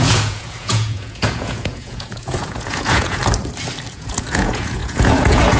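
Mesh fish net rustling and crinkling as it is handled, with scattered faint clicks. The handling gets louder and busier about five seconds in.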